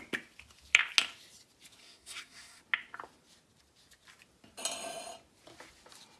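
Crafting handling noise at a wooden table: a few light clicks and knocks as a folded paper cut-out is handled and a glue stick is picked up and uncapped, then a short scraping rub about four and a half seconds in.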